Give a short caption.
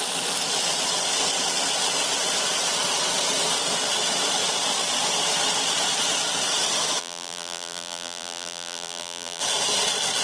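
Eight identical battery-powered toy cars on AAA batteries running together: a steady whirring of their small electric motors, with a rattle.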